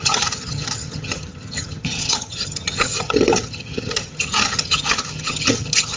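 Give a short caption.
Close-up crunching and chewing of hard ice, a dense, irregular run of sharp cracks and crunches, with pieces of ice clinking against the plate.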